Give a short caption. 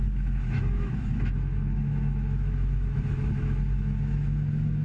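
Sports-racing car's engine at racing speed, heard onboard in the open cockpit with a steady rush of wind.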